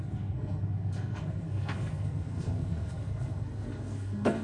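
Passenger elevator running down with a steady low hum as it reaches the lobby, its doors sliding open, with a few faint clicks and one brief sharp sound near the end.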